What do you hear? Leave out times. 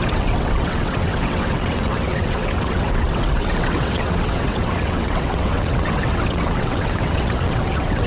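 Shallow creek water running over rocks, a steady rush and trickle.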